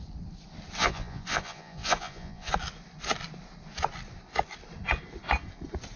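Cleaver chopping fresh leafy herbs on a wooden cutting board: about nine sharp knocks at a slow, even pace, starting about half a second in. The last two are the loudest.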